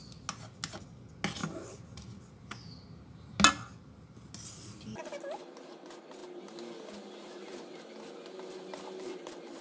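Utensils clicking and knocking against a stainless steel bowl, with one sharp clack about three and a half seconds in. From about halfway on, a wire whisk scrapes steadily around the bowl, stirring whipped egg whites into thick cake batter.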